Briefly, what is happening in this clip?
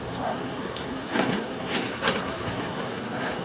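A honeybee colony buzzing steadily around its exposed comb as the comb is cut out by hand.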